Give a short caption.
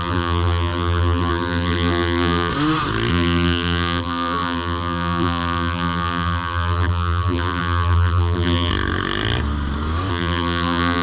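Sherco two-stroke enduro motorcycle engine heard from the rider's own bike on a dirt trail, revving up and falling back again and again as the throttle opens and closes and the gears change.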